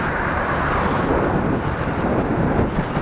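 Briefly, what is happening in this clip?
Wind buffeting an action camera's microphone on a bicycle moving at about 33 km/h, a steady rushing noise.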